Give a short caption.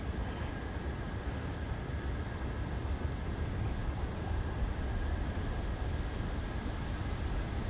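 Steady rumble of trains approaching slowly on the line, heaviest in the low end, with a faint steady high whine and no beat.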